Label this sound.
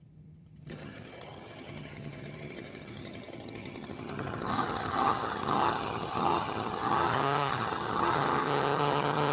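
brush cutter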